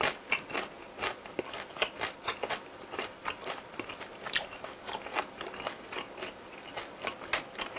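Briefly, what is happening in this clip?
Close-miked chewing of crispy battered fried food.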